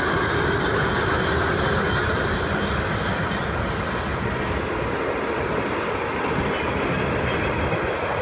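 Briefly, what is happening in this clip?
Freight train rolling past with two unpowered metro cars towed in its consist.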